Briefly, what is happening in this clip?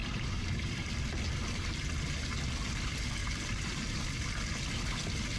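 Steady trickling, running water.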